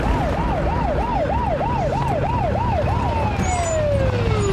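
Police car siren in a fast yelp, rising and falling about three times a second, then winding down in one long falling tone as the car stops.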